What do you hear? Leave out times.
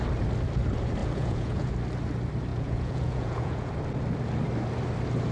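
Steady outdoor sea-coast ambience: wind and waves, with a low steady droning hum underneath.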